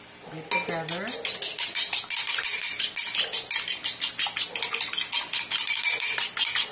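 Metal fork beating an egg with sugar in a ceramic bowl: a fast, steady run of clinks of the fork against the bowl, about eight a second, starting about half a second in. It is egg wash being whisked for brushing a pie crust.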